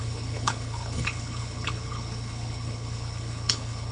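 A few faint, scattered mouth clicks from a person eating, over a steady low hum.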